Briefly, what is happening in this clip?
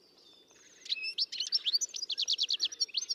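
Small songbirds singing.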